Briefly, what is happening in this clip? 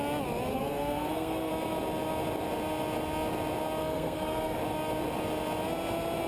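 Radio-controlled model airplane's motor and propeller running, heard from a camera on the plane with wind rushing past.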